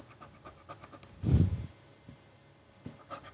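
Coating being scratched off a paper scratch-off lottery ticket in quick short strokes, with a pause in the middle. A brief low bump about one and a half seconds in is the loudest sound.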